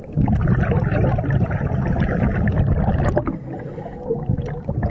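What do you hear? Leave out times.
Scuba diver breathing through a regulator underwater.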